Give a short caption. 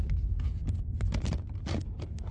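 Steady low road rumble inside a moving car's cabin, over handling noise from a phone being moved about against clothing: frequent short scrapes and knocks.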